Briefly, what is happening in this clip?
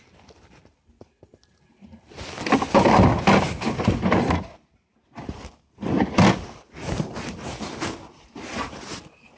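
Plastic tool cases being handled on a wooden shelf.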